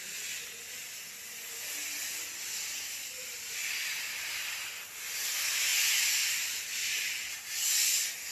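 Hand sweeping and rubbing sand across a floor, a gritty hiss that swells in several strokes, loudest in the middle and near the end.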